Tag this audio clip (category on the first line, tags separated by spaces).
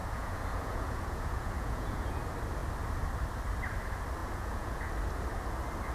Soundscapes > Nature
phenological-recording meadow nature natural-soundscape field-recording raspberry-pi alice-holt-forest soundscape